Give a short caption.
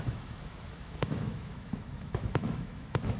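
Fireworks show heard from across the water: a dozen or so shell bursts go off at irregular intervals, each a sharp bang trailing into a low rumbling echo.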